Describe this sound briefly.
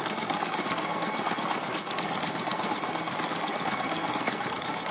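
Juki F600 computerised sewing machine stitching a keyhole buttonhole automatically with its buttonhole foot.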